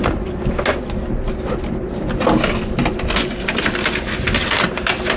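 A large sheet of Post-it easel pad paper being handled and flipped over on the wall: crackling and rustling paper with scattered clicks and taps, busiest in the second half.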